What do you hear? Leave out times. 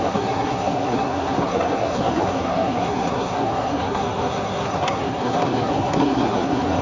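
Metal lathe running steadily, its chuck spinning as a carbide tool turns down the weld bead on a repaired Suzuki TS125 steel shift shaft. It gives a constant motor and gear drone with a low hum underneath.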